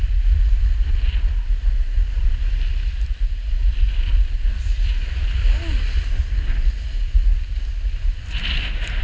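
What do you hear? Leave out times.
Wind buffeting a GoPro camera's microphone during a downhill run on snow, a steady low rumble.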